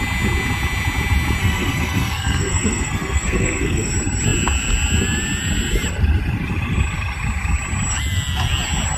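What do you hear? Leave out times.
Hydraulic pump and servos of a 1/16-scale RC excavator whining as the boom and bucket work.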